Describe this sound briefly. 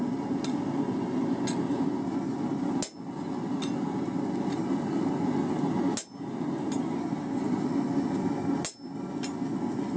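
Hand hammer striking a handled chisel held on a hot steel feather blank on the anvil.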